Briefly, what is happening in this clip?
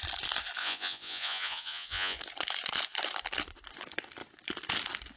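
Plastic wrapper of a Topps baseball card pack being torn open and crumpled by hand: an irregular crinkling and tearing crackle made of many sharp ticks.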